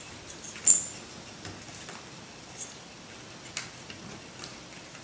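A few light clicks and taps of small plastic and metal parts being handled on a model helicopter frame, with one sharper click about half a second in.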